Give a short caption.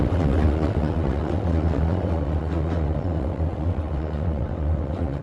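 Chicago 'L' elevated train passing overhead on its steel structure.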